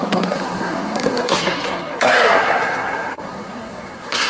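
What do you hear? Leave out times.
Skateboard wheels rolling on concrete, broken by several sharp clacks of the board popping and landing as tricks are done.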